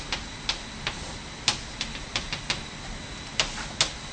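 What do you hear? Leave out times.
Chalk writing on a blackboard: irregular sharp taps and clicks as the chalk strikes the board.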